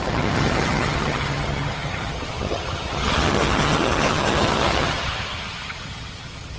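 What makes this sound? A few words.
waves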